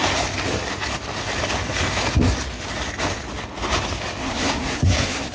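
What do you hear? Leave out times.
White wrapping paper rustling and crinkling as hands unwrap a potted succulent inside a cardboard box, with a few dull knocks against the box along the way.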